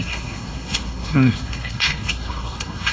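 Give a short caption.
Eating sounds: roast duck being pulled apart by hand and chewed, with scattered short clicks and smacks.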